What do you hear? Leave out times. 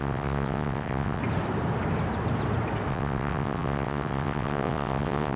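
Double-stack intermodal container train rolling past: the steady noise of its wheels on the rails, with no change in pace.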